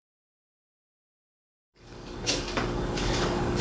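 Dead silence for about two seconds. Then faint garage room tone with a steady low hum, and a few sharp clicks and taps from handling the brass valve, rubber stopper and poly tubing.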